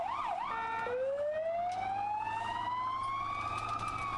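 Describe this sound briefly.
Ambulance siren heard from inside the cab.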